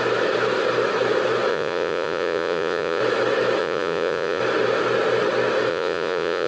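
Steady white-noise track: an even, unchanging hiss that is fullest in the lower middle range, with a faint low pulsing underneath.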